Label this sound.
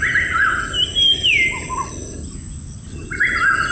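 songbird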